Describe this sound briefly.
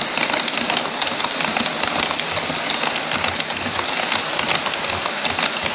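HO scale model freight train of Taki 43000 tank cars and Koki 104 container wagons rolling past on Kato Unitrack: a steady rattle of small metal wheels on the rails, with a dense, fast patter of clicks.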